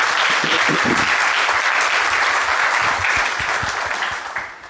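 Audience applauding, a dense patter of many hands clapping that holds for a few seconds and then dies away about four and a half seconds in.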